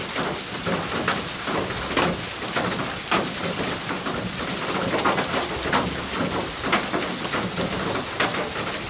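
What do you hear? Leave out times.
Steady rain drumming on a corrugated tin roof, an even hiss scattered with sharp ticks of single drops hitting the metal. Birds call faintly in the background.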